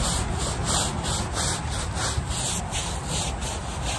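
Stiff-bristled hand brush scrubbing mold off a wet trampoline mat in quick, even back-and-forth strokes, about three to four a second.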